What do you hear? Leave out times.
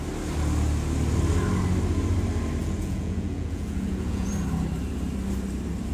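Road traffic going by.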